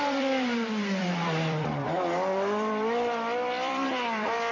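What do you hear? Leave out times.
Simca Rallye II competition car's engine revving hard, its pitch climbing and falling several times as the car accelerates and lifts off.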